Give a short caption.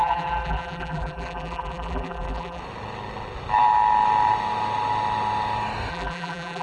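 A small portable TV's speaker hisses with static and faint warbling whistles while it is tuned to a VHF channel and picks up a stray radio signal.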